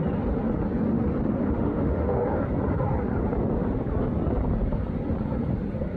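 Fighter jet flying overhead: a loud, steady jet rumble that slowly fades as it moves away, with a short click near the end.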